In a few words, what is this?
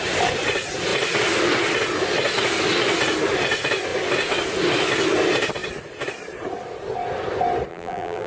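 train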